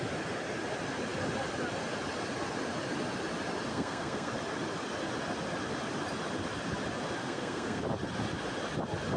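Bharachukki Falls in full flood: a loud, steady roar of heavy water pouring over the rocks.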